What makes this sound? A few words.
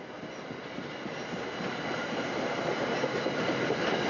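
crossing bell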